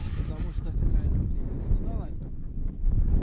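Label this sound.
wind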